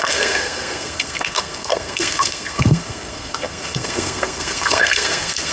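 Plastic water bottle dipped into a shallow pond and filled: faint gurgles and small splashes with several sharp clicks, and a dull knock about two and a half seconds in.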